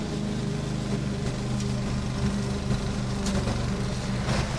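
Lawn mower engine running steadily, a constant engine drone with the noise of the mowing over it, and a brief louder rasp about four and a half seconds in.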